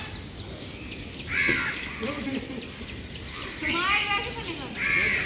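Crows cawing, several separate harsh caws at intervals: one about one and a half seconds in, another about three and a half seconds in, and a third a second later.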